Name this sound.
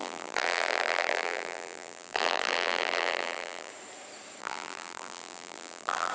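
bang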